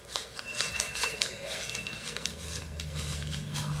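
Paper banknotes being flicked through one by one as they are counted by hand: a run of quick, crisp paper flicks.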